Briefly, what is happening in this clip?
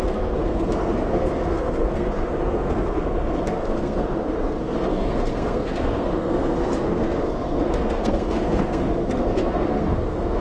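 Riding noise of a Sondors MadMods electric bike on a dirt trail: a steady hum and low rumble from the moving bike and its tyres on the dirt, with scattered small clicks and knocks from bumps.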